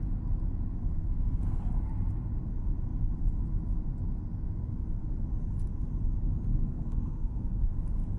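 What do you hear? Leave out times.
Steady low rumble of road and engine noise heard from inside a moving car, with a hiss swelling briefly a couple of times.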